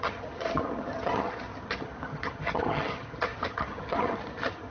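Tennis ball struck by a racket: two sharp pops about three seconds apart, with a softer knock between them and light knocks and footsteps on the clay court.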